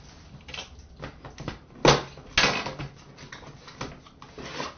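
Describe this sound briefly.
A metal Upper Deck The Cup hockey card tin being handled and opened: irregular knocks, clinks and scrapes of the tin and its lid against a glass counter, in short scattered bursts with brief quiet gaps.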